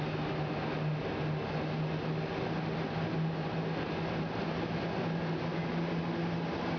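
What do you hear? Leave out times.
EP09 electric locomotive hauling a passenger train, running into the platform. Steady rumbling noise.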